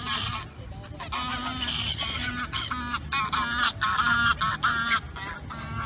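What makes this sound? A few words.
gull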